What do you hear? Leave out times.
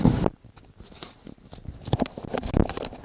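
Irregular clicks, knocks and light rattles of hands handling a lawnmower's rear wheel and metal hand tools.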